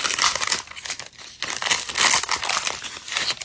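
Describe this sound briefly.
A trading card pack wrapper being torn open and crinkled as it is peeled off the stack of cards.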